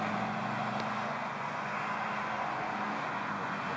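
Steady drone of a distant engine over a rushing hiss.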